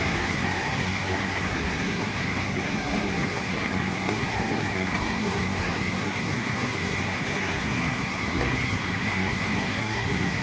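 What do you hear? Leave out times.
Rice combine harvester running steadily as it cuts and threshes standing rice: a constant engine drone with a steady high whine over it.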